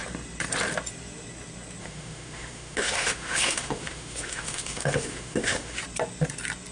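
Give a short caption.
A metal spoon scrapes and knocks against a plastic bowl as marinated crab pieces are scooped out into a pot of split-pea broth. The clatters and scrapes come irregularly, in several clusters.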